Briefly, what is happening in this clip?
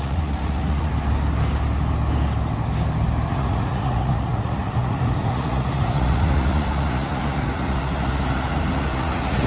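Ocean surf washing onto a sandy beach, under the low rumble of passing road traffic.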